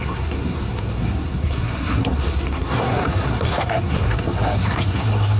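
A person chewing a mouthful of taco: faint wet mouth sounds and a few soft clicks, the clearest about three to four seconds in, over a low steady hum.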